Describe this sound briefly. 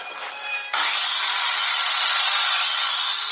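An electric miter saw cutting through green bamboo stalks one after another, its motor whine sagging as the blade bites and climbing again as each cut finishes. Before that, a wood lathe spins a bamboo section while a hand tool scrapes it, a steady noisy hum, with a few short loud bursts in between.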